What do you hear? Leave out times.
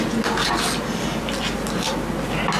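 Metal spoons clinking and scraping against small ceramic bowls as ice cream is scooped out, in irregular light clicks.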